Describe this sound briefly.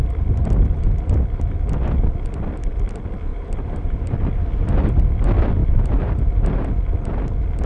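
Wind buffeting the microphone of a bicycle-mounted Cycliq Fly6 rear camera light while riding, a steady deep rumble with frequent small clicks and knocks from the ride over the road.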